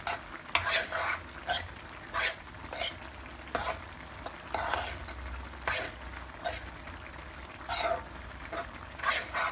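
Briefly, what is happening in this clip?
Rice frying with a steady sizzle in a black wok, stirred and tossed with a metal spoon.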